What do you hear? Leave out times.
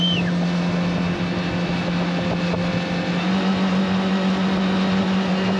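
A 115-horsepower outboard jet-drive boat motor running steadily at speed, with water rushing past the hull.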